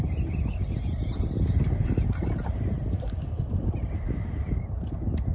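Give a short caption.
Wind rumbling steadily on the microphone, with water washing against the hull of a small drifting boat and a few faint clicks.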